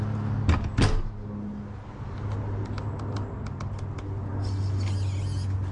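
An RV entry door swung shut, knocking twice as it closes and latches, then light clicks of keypad buttons on an RV Lock V4.0 keyed handle, and about a second of motor whirr from the lock's electric deadbolt driving home to lock. A steady low hum runs underneath.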